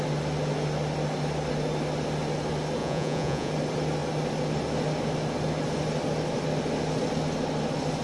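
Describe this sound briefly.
KiHa 75 diesel railcar's Cummins engines working as the train pulls away from the platform, heard from inside the carriage.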